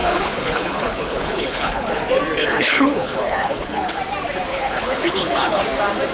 Camogli Genua, Italien - Flanieren und Leben geniessen
Spaziergang entlang der Küste, vorbei an Baren mit Musik und Menschengruppen im Gespräch. Der Duft von Meer und feinen Speisen in der Luft.
Camogli Genoa, Italy, 28 March